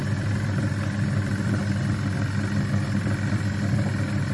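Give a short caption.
A run of knocks and clatters as the parts and lid of an electric food processor are fitted.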